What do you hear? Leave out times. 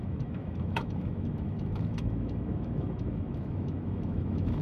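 Car driving, heard from inside the cabin.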